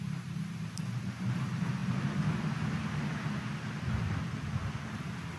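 Steady low rumble and hiss of a large church's room tone, with one faint, brief high click about a second in.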